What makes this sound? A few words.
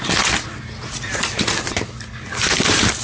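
plastic packaging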